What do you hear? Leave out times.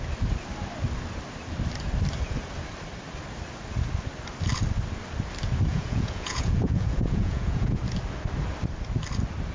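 Wind buffeting the microphone in irregular gusts, a low rumble that swells and fades, with a few faint ticks.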